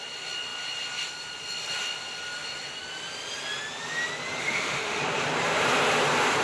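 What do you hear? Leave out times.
MH-60 Seahawk helicopter's turbines and rotor running as it lifts off.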